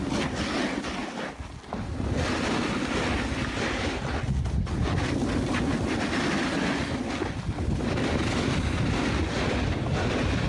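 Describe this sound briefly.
Wind rushing over the microphone and a snowboard's edge scraping across the snow while carving downhill, the rushing noise swelling and easing as it goes.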